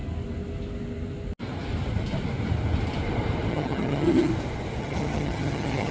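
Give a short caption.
Ex-JR East 205 series electric commuter train moving slowly alongside a station platform, with a steady rumble of wheels on rail.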